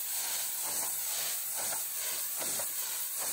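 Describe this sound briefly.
High-pressure washer jet spraying water against a semi-trailer's metal toolbox and the wet floor beneath it: a steady hiss with spattering that wavers as the jet moves across the panel.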